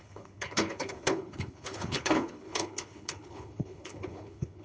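Light, irregular clicks and taps of small metal screws being picked out of a plastic lid and fitted into the sheet-metal cover of a solar inverter.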